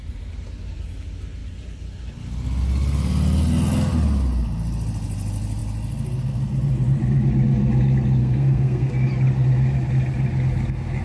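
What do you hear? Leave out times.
Cars driving past on the street.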